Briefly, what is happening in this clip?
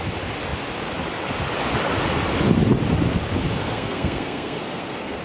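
Sea waves breaking and washing up over a shingle beach.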